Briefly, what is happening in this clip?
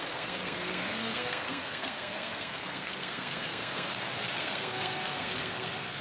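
Heavy monsoon rain pouring steadily onto a wet street, pavement and parked scooters: a dense, even hiss of falling drops that holds at the same level throughout.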